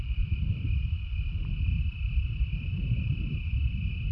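Night insects trilling in one steady high note, over the low rumble of wind on the microphone.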